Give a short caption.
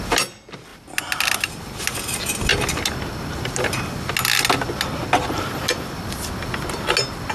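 Steel hand tools clinking and knocking: a homemade perforated square-tube spanner with bolts and a breaker bar with socket being fitted and shifted against a scooter's variator. Scattered sharp clicks and short rattles.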